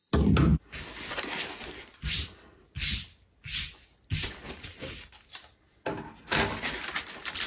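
Paper wrapper around a rolled diamond painting canvas rustling in short bouts as the roll is handled and unrolled, with a dull thump about half a second in.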